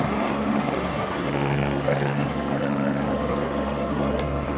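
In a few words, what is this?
engine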